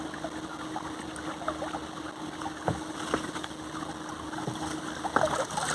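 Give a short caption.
Water lapping and splashing against an inflatable dinghy moving under a Minn Kota electric trolling motor, with a faint steady hum.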